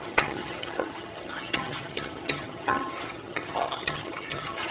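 Wooden spoon stirring a thick ground-beef and tomato sauce in a nonstick wok, with scattered soft knocks of the spoon against the pan over a steady sizzle of the sauce bubbling and spattering on the heat.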